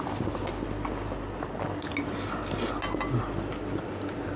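Close-miked eating sounds: chewing and small mouth clicks, with a few sharp ticks scattered through.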